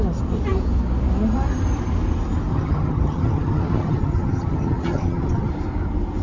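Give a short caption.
Low, steady rumble of a car's engine and tyres heard from inside the cabin while driving along city streets.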